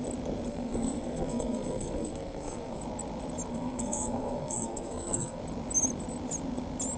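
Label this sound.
bird chicks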